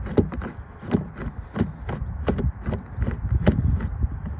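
Screwdriver turning a Torx T20 screw out of a plastic car door card, a regular run of sharp clicks about two or three a second over low rubbing and handling noise.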